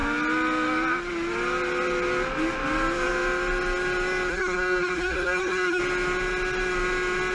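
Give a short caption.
Yamaha Banshee race quad's twin-cylinder two-stroke engine running hard at high revs, heard from on board. The engine note holds high and steady, dipping briefly and climbing back several times through the lap.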